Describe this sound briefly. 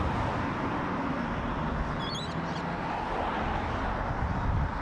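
Cars driving past on a city street, in three short clips split by abrupt cuts.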